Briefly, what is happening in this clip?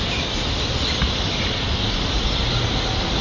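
Outdoor ambience picked up by the phone's microphone.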